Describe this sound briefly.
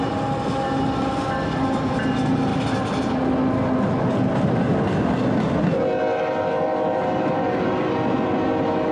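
GE ES44AH diesel locomotive's horn sounding as the freight train approaches.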